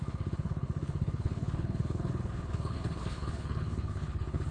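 Bajaj Dominar 400's single-cylinder engine running at low speed as the motorcycle is ridden slowly, a steady, fast train of exhaust beats.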